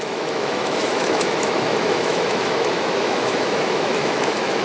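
Steady rushing of a river's flowing water, fading in at the start.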